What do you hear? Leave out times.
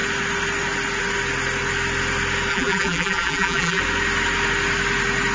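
CNC router's electric spindle spinning up.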